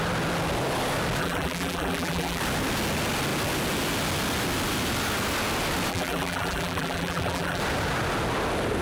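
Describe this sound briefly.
Mitsubishi Lancer Evo X N4 rally car's turbocharged four-cylinder engine revving hard, its pitch rising and falling through the gears, over heavy tyre and gravel noise on a dirt track.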